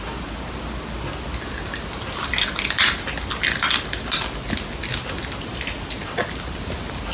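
Pomeranian crunching a dog biscuit: a cluster of sharp crunches starting about two and a half seconds in, the loudest first, then a few fainter chews.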